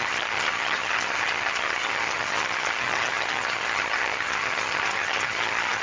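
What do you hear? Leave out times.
A large audience applauding in a hall: sustained, dense clapping that holds steady throughout.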